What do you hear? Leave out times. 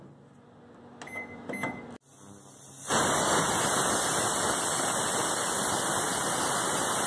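A microwave oven door clicking shut and a few short keypad beeps.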